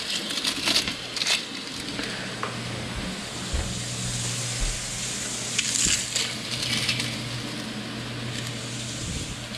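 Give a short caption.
Dry onion skin crackling as an onion is peeled by hand, with scattered clicks and knocks of handling and a kitchen drawer, over a steady low hum.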